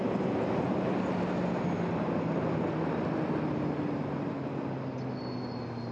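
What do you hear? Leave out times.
Motorcycle engine under way, its pitch falling slowly for most of the stretch as the bike decelerates.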